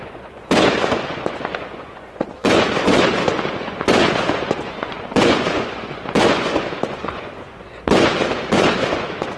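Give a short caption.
Nico Flashbang consumer firework battery firing shot after shot.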